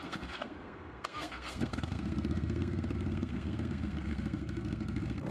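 Harley-Davidson V-twin motorcycle engine being started: it cranks for about two seconds, catches, and settles into a steady idle, which cuts off shortly before the end.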